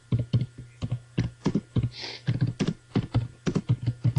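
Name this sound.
tapping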